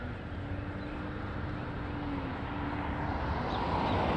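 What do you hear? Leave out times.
A car passes on a residential street.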